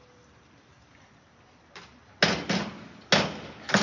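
Diving springboard knocking and rattling under the diver's steps as she walks her approach along the board: four sharp knocks in the second half, about half a second apart.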